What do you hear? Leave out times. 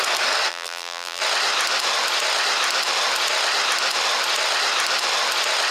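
Steady fast rattle of small mechanical clicks over a hiss, holding at one level throughout.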